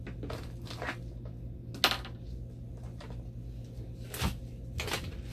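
Hands handling small objects: scattered light clicks and rustles, the sharpest click about one and a half seconds in, over a steady low hum.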